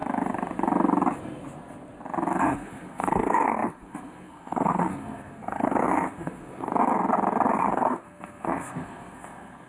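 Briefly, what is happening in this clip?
Three-week-old English Bulldog puppies growling at each other as they play-fight.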